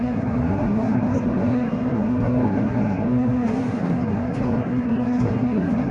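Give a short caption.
A steady mechanical drone with a constant low hum.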